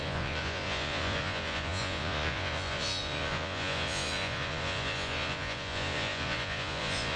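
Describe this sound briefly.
Double-stack intermodal freight train passing steadily: a continuous rumble with the clickety-clack of wheels over the rails and a few sharp clicks from the cars.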